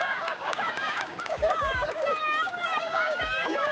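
Several people laughing and shrieking at once, their high voices overlapping, with a few sharp taps mixed in.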